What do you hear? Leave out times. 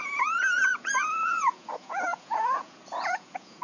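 Young puppies whimpering in many short, high-pitched cries, in busy bouts with brief pauses.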